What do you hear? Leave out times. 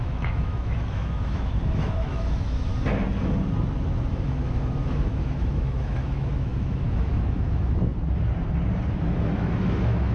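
Diesel semi-truck engine running low and steady as the tractor-trailer pulls slowly away, with wind on the microphone.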